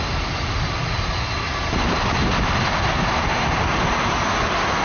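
Jet airliners taxiing. First an Airbus A330's engines at taxi thrust with a faint steady high whine over a heavy low rumble, then, after a sudden cut about one and a half seconds in, the louder, fuller engine noise of a four-engined Boeing 747-400 taxiing.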